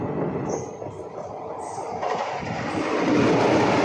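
Passenger train running, with wheel and rail noise heard from an open coach window. About two seconds in, a passenger train on the adjacent track comes alongside and passes close by, and the noise grows louder.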